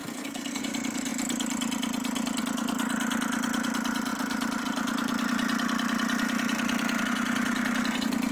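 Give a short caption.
Gamefisher 1.2 hp outboard motor starting up suddenly and running steadily at a low speed.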